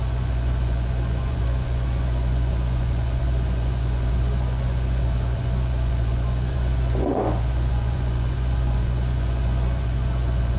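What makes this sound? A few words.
hum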